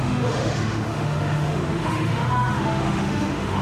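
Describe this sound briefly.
Low, steady rumble of slow-moving parade vehicle engines, under a continuous chatter of spectators' voices.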